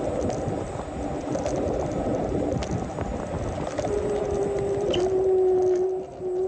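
Segway-Ninebot F40 electric scooter riding along: a steady rolling rumble with a sharp tick about once a second, and a steady motor whine that comes in a little over halfway through.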